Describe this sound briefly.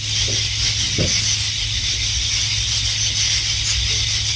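Steady hiss with a low hum underneath.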